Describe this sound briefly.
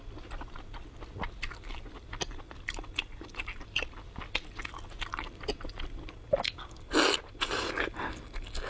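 Close-miked eating: a person chewing and biting food.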